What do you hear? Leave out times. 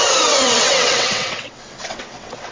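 Electric router's motor spinning down after being switched off.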